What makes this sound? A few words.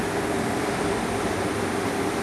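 ventilation fan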